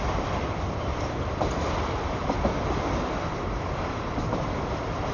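Autorack freight cars rolling past on the rails: a steady rumble of wheels on track, with now and then a faint click.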